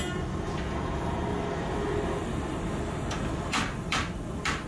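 Sharp knocks of a hand tool on metal, one at the start and three about half a second apart near the end, over a steady low rumble.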